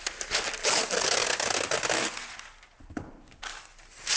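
Parchment paper crinkling and rustling as it is pressed down into a baking sheet, loudest in a long burst about a second in, then lighter crinkles with another short burst near the end.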